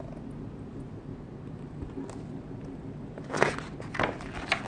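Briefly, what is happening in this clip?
Glossy pages of a large hardcover art book being turned by hand: paper rustling and crackling in four short bursts, over a steady low hum.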